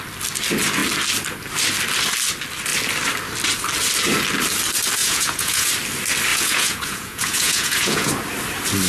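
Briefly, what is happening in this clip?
Bible pages being turned while searching for a passage.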